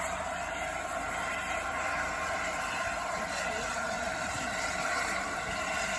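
Steady hiss of escaping steam from the A4-class steam locomotive 60007 Sir Nigel Gresley, with no exhaust beats, as from the engine standing in steam.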